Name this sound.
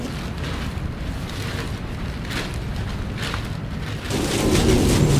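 noise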